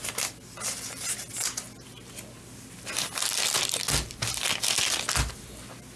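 Packaging crinkling and rustling as it is handled, faint at first and loudest from about three and a half to five and a half seconds in, with two soft thumps.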